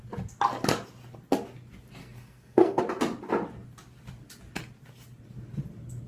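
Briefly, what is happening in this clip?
Handling noises in a small bathroom: a few sharp knocks and clicks with rustling as things are picked up and set down, over a steady low hum.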